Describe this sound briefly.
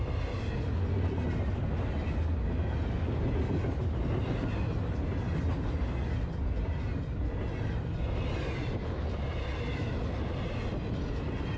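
Double-stack intermodal freight cars rolling past with a steady low rumble and wheel clatter over the rails, while the crossing's mechanical bell dings over and over.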